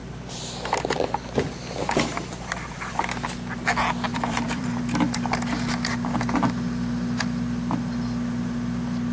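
Handling noise: irregular clicks and rustles for about seven seconds, with a steady low hum that starts about three seconds in.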